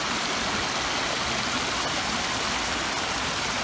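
Muddy storm runoff rushing steadily through a roadside drainage ditch that is overflowing onto the grass.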